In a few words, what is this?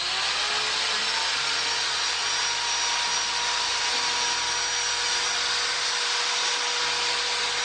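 angle grinder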